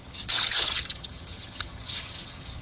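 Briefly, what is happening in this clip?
Scattered light clicks and rustling.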